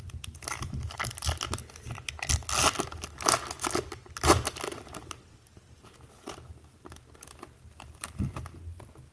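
Foil wrapper of a baseball card pack being torn open and crinkled. A dense run of crackles fills the first half, then thins to scattered rustles toward the end.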